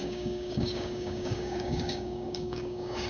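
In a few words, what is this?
room tone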